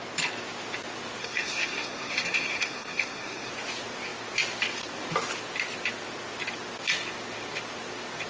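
Irregular light clicks and taps of small parts being handled: the plastic rotary-switch housing and circuit board of an opened Fluke 87 multimeter, and needle-nose pliers. The sharpest click comes a little past six and a half seconds in.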